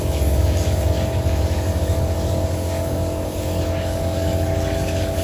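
A steady engine drone, like a vehicle running at an even speed, with a constant low hum and unchanging pitch.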